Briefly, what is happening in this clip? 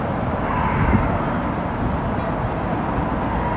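Steady outdoor city background noise, like distant traffic.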